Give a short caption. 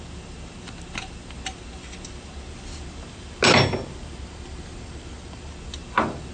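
Hand handling of a plastic pressure-regulator filter bowl as its O-ring is taken off: a few light clicks and knocks.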